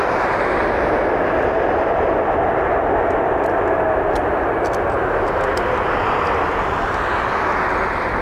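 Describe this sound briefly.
Boeing 747-400F freighter's jet engines.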